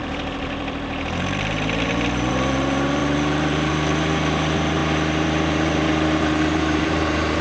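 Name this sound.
tractor engine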